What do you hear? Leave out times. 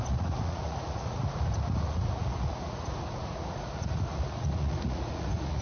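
Steady, high-pitched insect trill, unbroken throughout.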